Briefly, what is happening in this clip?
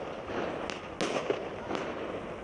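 A 36-shot, 1-inch fireworks cake firing in a steady string.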